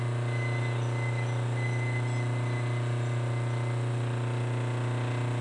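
Three-phase induction motor running on a capacitor-type single-phase-to-three-phase converter, giving a loud, steady electrical hum.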